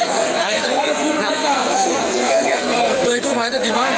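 Several people talking at once close by: overlapping chatter of a crowd of voices.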